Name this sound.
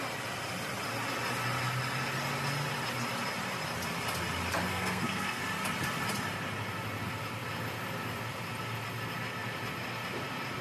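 metal clamping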